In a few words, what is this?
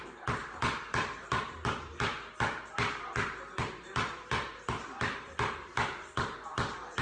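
basketball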